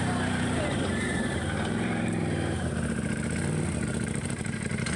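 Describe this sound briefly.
Side-by-side UTV engine running under load, revving up and falling back several times as it is driven along a flooded trail.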